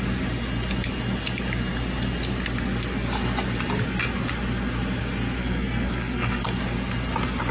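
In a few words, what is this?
diecast model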